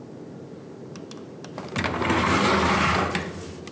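A drafting machine's straight-edge sliding along its track across a drawing board: a few light clicks, then a rolling mechanical rattle that swells and fades over about a second and a half.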